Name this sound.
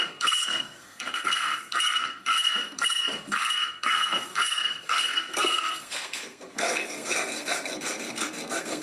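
metal file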